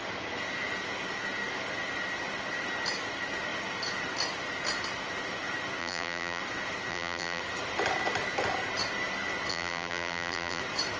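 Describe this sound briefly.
Electric hand mixer running steadily with a high whine.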